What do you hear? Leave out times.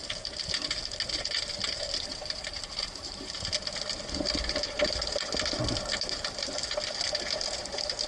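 Underwater sea ambience: a steady, dense crackle of tiny clicks, with a steady high whine running through it.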